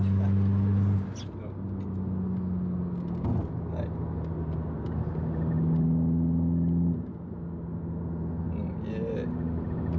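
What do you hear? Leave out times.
Volkswagen Passat engine with a freshly remapped ECU, heard from inside the cabin, accelerating hard through the gears.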